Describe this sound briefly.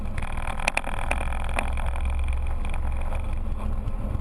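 Scooter riding along: its engine running under a heavy, steady rumble of wind on the microphone of a handlebar-mounted action camera, with scattered sharp knocks from the shaky camera mount.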